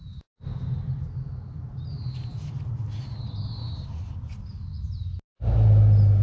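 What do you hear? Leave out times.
Outdoor ambience: a steady low rumble with birds chirping now and then.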